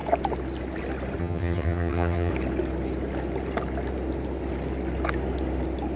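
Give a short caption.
Water lapping gently around moored boats, with scattered small clicks and knocks over a steady low hum.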